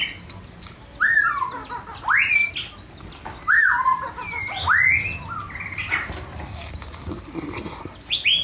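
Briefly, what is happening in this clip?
White-rumped shama singing: a long run of varied whistled phrases, swooping up and down in pitch, broken by short pauses.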